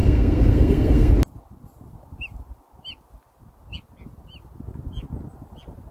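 Car cabin road rumble that cuts off suddenly about one and a half seconds in. Then birds in a snowy field give short, high calls, about eight of them spread over a few seconds, above faint low noise.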